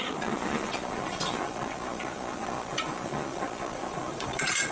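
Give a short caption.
Glass canning jars clinking as hot jars are lifted from a pressure canner and set down with a jar lifter.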